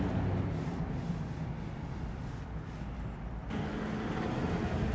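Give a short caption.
Steady rumble and hiss, like distant traffic, with a low hum.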